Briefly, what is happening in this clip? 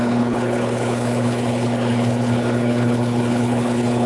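Backpack two-stroke engine leaf blower running steadily at full throttle: a constant droning engine note over the rush of blown air.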